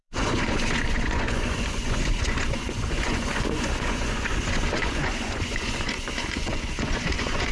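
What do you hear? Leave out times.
Mountain bike riding down a rough, wet rock trail: steady rattling and clattering of the bike and tyres over the rocks, under a continuous rush of noise.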